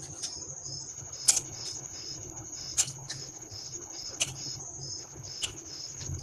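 Knife blade tapping down on a cutting board as a log of mashed-potato mixture is sliced into one-inch pieces: a string of short sharp knocks, the sharpest about one and a half seconds in. A faint, steady high chirping, about three pulses a second, runs underneath.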